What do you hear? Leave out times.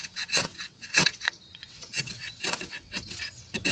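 Ferro rod scraped with a knife spine, a run of short, irregular scraping strikes throwing sparks onto a tuft of lichen tinder to light a fire.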